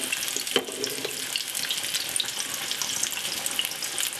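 Marinated chicken thighs sizzling in hot oil in a frying pan as they brown: a steady hiss with light crackling, and one sharp tick about a second in.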